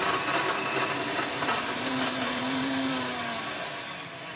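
Countertop blender running at speed, on the first blend of a chunky soaked-bread mixture for a bread cream. It gets somewhat quieter over the last second or so.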